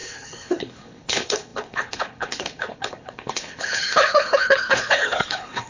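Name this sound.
laughter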